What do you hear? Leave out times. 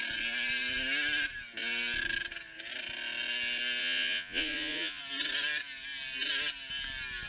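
Yamaha dirt bike engine revving hard, rising and falling in pitch as it is ridden along a dirt track.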